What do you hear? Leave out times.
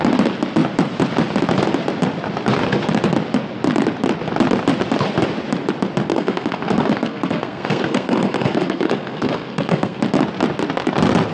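Fireworks display: a dense, continuous barrage of bangs and crackling from bursting shells.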